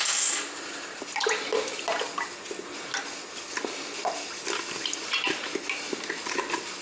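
Liquid cream poured from a small carton into a pot of milk: a thin stream trickling and dripping into the liquid, heard as scattered small ticks and splashes after a brief rush of noise near the start.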